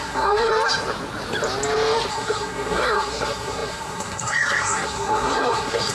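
Canada geese honking: a string of short, nasal honks, about one a second.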